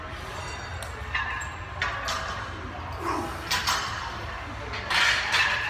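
A loaded barbell clinking and knocking against the squat rack's steel uprights and its own plates as it is walked back and racked: several short knocks, loudest near the end, over a steady low gym hum.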